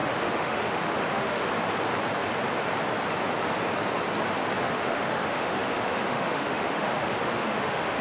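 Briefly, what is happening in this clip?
Heavy rain pouring down steadily on a stadium running track: an even, unbroken hiss.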